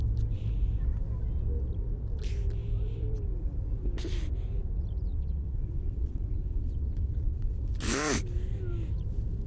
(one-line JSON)
{"title": "Unnamed Road, Louth, UK - grey seals soundscape ...", "date": "2019-12-03 10:43:00", "description": "grey seals soundscape ... parabolic ... a large pup having a snort and a sneeze ... bird call ... redshank ... skylark ... all sorts of background noise ...", "latitude": "53.48", "longitude": "0.15", "altitude": "1", "timezone": "Europe/London"}